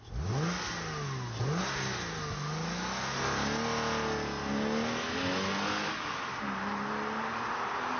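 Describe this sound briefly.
Porsche 911 (996) 3.4-litre naturally aspirated flat-six exhaust, the Gundo bypass pipe letting gas skip the standard mufflers: three sharp throttle blips at a standstill.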